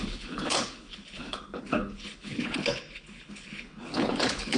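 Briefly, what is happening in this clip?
Metal clunks, knocks and scrapes as an LS V8's aluminium cylinder head is worked loose and lifted off the engine block.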